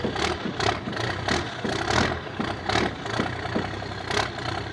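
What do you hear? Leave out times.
MAN trial truck's diesel engine running under load as the truck crawls, steeply tilted, out of a deep rut.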